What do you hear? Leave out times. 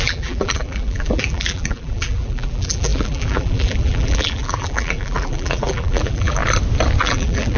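A person chewing a mouthful of hot dog topped with mac and cheese, close to the microphone.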